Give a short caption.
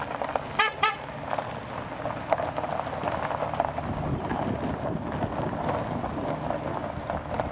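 Chevrolet Silverado 3500 work truck's engine running.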